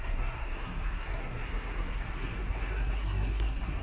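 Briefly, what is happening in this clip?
Steady road noise of a car being driven.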